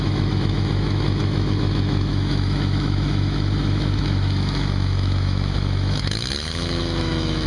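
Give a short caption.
John Deere 322 garden tractor's three-cylinder Yanmar engine running steadily while pulling a moldboard plow through soil.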